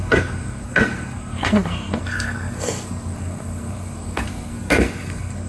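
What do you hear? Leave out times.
Hammer striking the handle of a screwdriver set into a coconut's eye, driving it through the shell.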